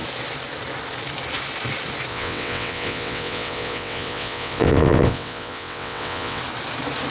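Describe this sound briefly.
Diced potatoes, onion and freshly added chopped tomato frying in oil in a shallow pan, a steady sizzle, with a spatula stirring and giving a few light taps.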